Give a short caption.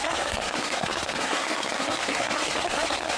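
Light rain falling steadily, a dense patter of many separate drops.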